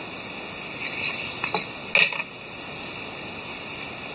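A few light metallic clicks and clinks as gear is handled on a metal tree stand, the loudest a sharp clink a little over two seconds in.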